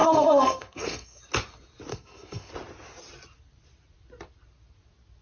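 A cardboard shipping box being opened by hand: the flaps snap once, sharply, about a second in, then rustle lightly a few times. The box sound follows a brief wordless voice sound at the start.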